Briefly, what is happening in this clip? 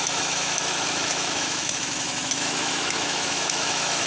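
A few sharp metallic clicks.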